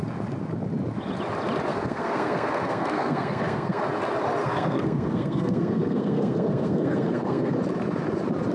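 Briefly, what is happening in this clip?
Wind buffeting the microphone outdoors.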